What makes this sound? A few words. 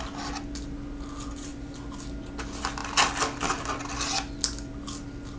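paper carton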